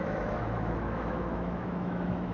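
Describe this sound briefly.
Street ambience with a motor vehicle's engine running: a steady low hum under a noisy background.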